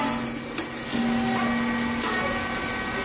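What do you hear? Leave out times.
SYP2515 puffed rice cake machine running with a steady hum.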